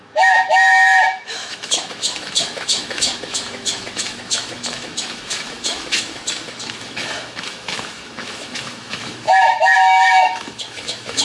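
A toy train whistle blown twice, each time a short toot then a longer one on a steady chord, about half a second in and again near the end. In between, a soft rhythmic 'chugga-chugga' chant, about three beats a second, imitating a train.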